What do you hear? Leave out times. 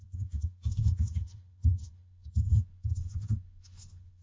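Typing on a computer keyboard: irregular runs of dull key strikes with short pauses between them.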